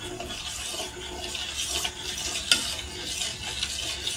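A steel spoon stirring thin packet soup in a metal pot on the stove as it heats toward the boil: a continuous uneven scraping against the pot, with one sharp clink a little past halfway.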